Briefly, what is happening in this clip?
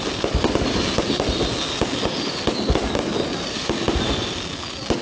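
Aerial fireworks display.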